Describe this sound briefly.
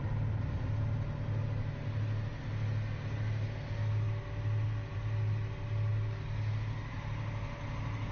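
John Deere 8235R tractor's diesel engine running.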